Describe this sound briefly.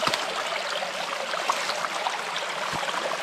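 Steady rush of running water with scattered sharp clicks.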